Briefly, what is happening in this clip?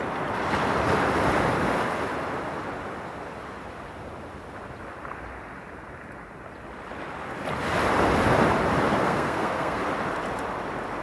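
Small waves breaking and washing up the shore.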